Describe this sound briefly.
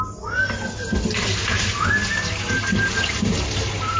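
A person whistling a tune, single notes gliding up and down.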